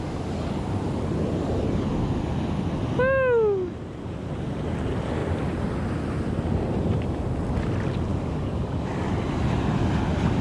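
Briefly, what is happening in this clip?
Ocean surf breaking and foaming in the shallows, a steady rush of water, with wind buffeting the microphone.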